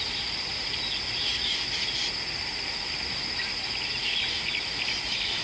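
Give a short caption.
Savanna ambience: a steady high-pitched insect drone with many short bird chirps and calls scattered over it, above a low background rumble.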